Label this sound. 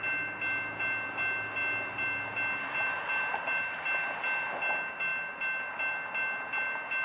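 train horn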